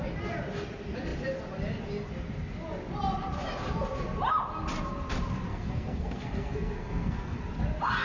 S.S. City of Milwaukee Carferry Museum, Arthur St., Manistee, MI, USA - Ghost Ship Audience (Car Deck)
Young teenagers pass through section of haunted attraction, held aboard retired railroad car ferry (built in 1931), now operating as a maritime museum. Recorded on the car deck, steel interior. Stereo mic (Audio-Technica, AT-822), recorded via Sony MD (MZ-NF810).